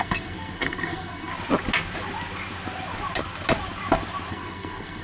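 Kitchen items being handled: a scattered series of sharp knocks and clicks, about nine in all, the loudest about one and a half seconds in.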